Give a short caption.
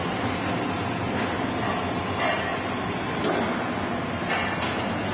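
1000mm automatic knife grinder running: a steady, even machine and grinding noise.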